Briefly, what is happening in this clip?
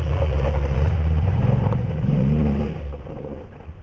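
Moto Guzzi V85 TT's transverse V-twin ridden along a dirt track, its engine note rising and falling as the bike comes closer and louder.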